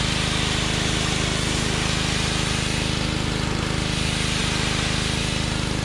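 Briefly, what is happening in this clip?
Gas-engine pressure washer running steadily.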